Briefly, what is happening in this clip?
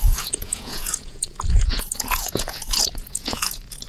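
Two people biting into and chewing macarons close to the microphone, the crisp shells crunching in many small, irregular crackles with a few louder bites.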